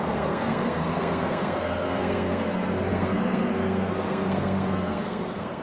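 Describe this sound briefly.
ODEG Stadler Regio-Shuttle diesel railcar running past on the station track.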